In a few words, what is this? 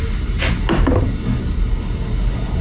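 metal tools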